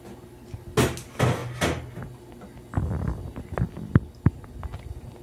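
Spoon knocking and scraping against the side of a cooking pot while stirring thickening cornmeal porridge (angu), with a run of separate knocks, several close together around the middle.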